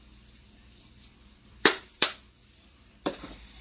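Three sharp clicks from handling a plastic-capped spice jar of cumin: two close together about two seconds in, and a third about a second later.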